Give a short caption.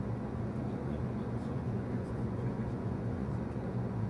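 Steady running noise inside the passenger cabin of a 300 Series Shinkansen travelling at speed: an even rumble from the wheels and track with a low hum beneath it.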